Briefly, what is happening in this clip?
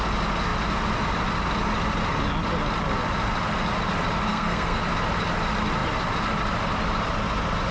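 A bus engine idling steadily: a constant low rumble with a steady hum above it.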